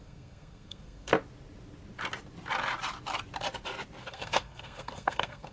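Clear plastic clamshell packaging being handled and pried apart as a battery pack is pulled out of it: one sharp click about a second in, then an irregular run of plastic crackles, clicks and rustles.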